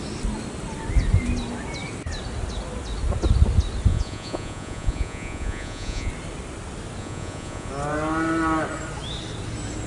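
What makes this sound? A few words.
cow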